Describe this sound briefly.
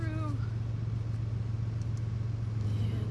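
A steady low hum throughout, with light rustling of paper and fabric being handled.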